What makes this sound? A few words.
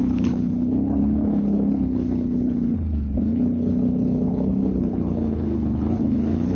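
ATV engine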